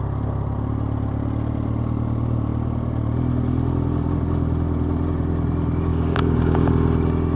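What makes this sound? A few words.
motorcycle engine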